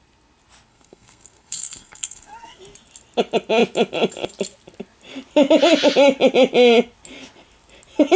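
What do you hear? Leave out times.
A woman laughing in about five fits of quick, pulsed laughter with short pauses between them.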